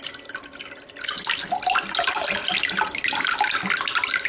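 Condensate water poured from a Pasapair dehumidifier's plastic collection tank into a glass bowl, the stream splashing into the water already in the bowl, heavier from about half a second in.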